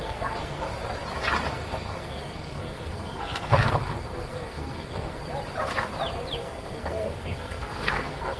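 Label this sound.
scythe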